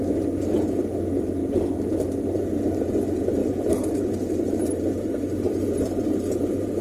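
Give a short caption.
Steady drone of a car driving on a paved road, heard from inside the cabin: engine and tyre noise.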